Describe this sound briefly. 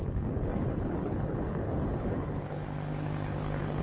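Yamaha YS 125 single-cylinder four-stroke engine with a Leovince exhaust running at steady, moderate throttle while riding.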